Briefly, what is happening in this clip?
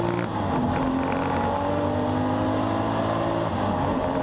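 A Porsche 964's air-cooled flat-six engine heard from inside the stripped race car's cabin, running hard at a steady pitch. Further on it falls away and climbs again through corners.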